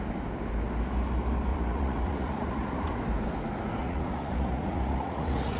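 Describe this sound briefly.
Road traffic.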